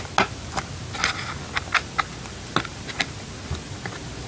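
Plastic clips of a rugged Griffin Survivor iPod case clicking as the case is pried apart by hand: a run of sharp, separate clicks, the loudest about half a second in, with a short scrape a little over a second in.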